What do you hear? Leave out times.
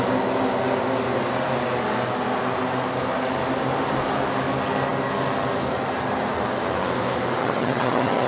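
A pack of Rotax Micro Max two-stroke kart engines racing, many engine notes overlapping and rising and falling in pitch.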